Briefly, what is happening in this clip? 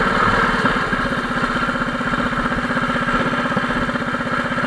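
Small go-kart engine with a racing header exhaust running under way.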